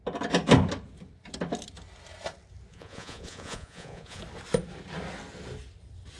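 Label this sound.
ratchet wrench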